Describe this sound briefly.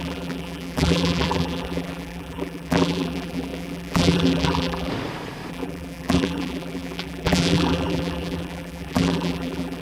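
Aerial firework shells bursting in a steady sequence.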